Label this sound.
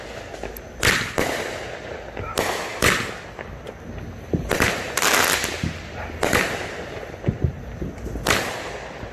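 fireworks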